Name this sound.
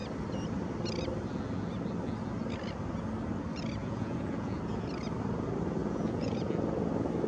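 birds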